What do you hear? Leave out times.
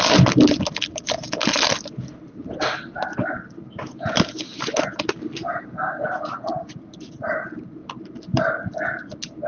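A silver foil trading-card pack being torn open and its wrapper crinkled.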